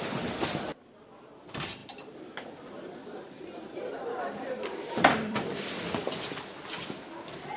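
A few soft knocks and clicks in a quiet room as a wooden door is opened and people step through, the clearest knock about four and a half seconds in.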